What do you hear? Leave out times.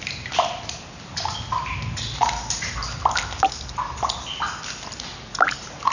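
Water drops falling one at a time into still water.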